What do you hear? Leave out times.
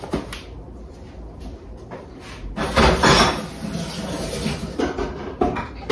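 Scattered knocks and clicks of household handling.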